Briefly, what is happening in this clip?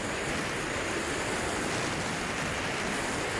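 Loud, steady rush of air and low buffeting on the onboard camera of a ParkZone Radian RC glider in flight.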